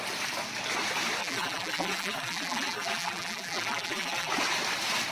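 Water splashing and sloshing as a large fish thrashes at the surface, striking at bait dangled on a line. Several short splashes come over a steady wash of churned water.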